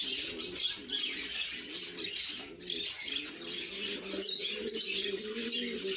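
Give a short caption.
Lovebirds chirping and chattering in short high notes, over a low cooing call that repeats evenly throughout.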